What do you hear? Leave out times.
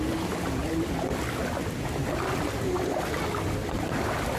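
Floodwater sloshing and splashing as people wade through a flooded lane, a steady watery rush broken by a few sharp splashes.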